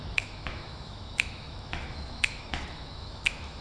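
Fingers snapping a steady beat, about one snap a second, with a few softer clicks between them, over a low steady rumble.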